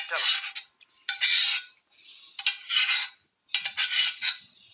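A spoon stirring and scraping beef and masala around a pan in four strokes about a second apart, with the cooking liquid boiling in a faint steady hiss between strokes.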